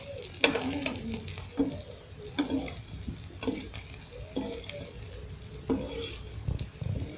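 Steel spoon and spatula tapping and scraping against a nonstick frying pan as hot ghee is spooned over a frying egg: faint scattered clicks about once a second over a light sizzle.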